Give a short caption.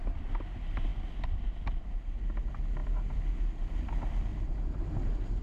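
Jet ski engine running at speed, a steady drone mostly buried under wind buffeting the microphone and rushing water from the wake.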